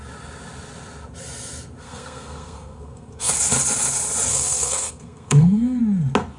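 Ramen noodles slurped in one long, loud slurp lasting over a second and a half, about three seconds in, after a few softer breathy puffs. A hummed "mm" of relish follows, rising and falling in pitch, with a small click after it.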